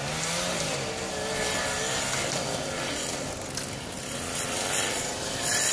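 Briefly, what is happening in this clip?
Fire apparatus engine running at the fire scene, its pitch wavering up and down.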